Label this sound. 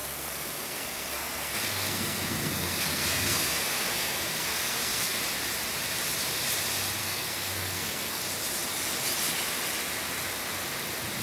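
rain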